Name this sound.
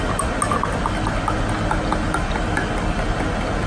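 liquid pouring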